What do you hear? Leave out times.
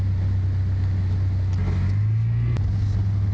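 Car engine running, heard from inside the cabin as the car drives on a wet road, its pitch shifting up and down several times.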